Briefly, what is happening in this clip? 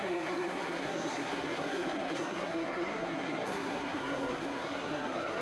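Metro train pulling into the station and braking along the platform: a whine falls steadily in pitch as it slows, over the rumble of the wheels on the rails.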